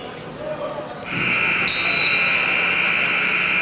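An electric scoreboard buzzer sounds one long steady blast of about two and a half seconds, starting about a second in. A brief higher tone overlaps it near the middle.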